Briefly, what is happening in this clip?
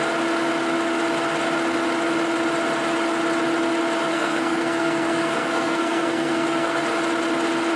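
A 1956 Herbert No. 4 capstan lathe running with a steady hum while a Coventry die head threads a 20 mm bar.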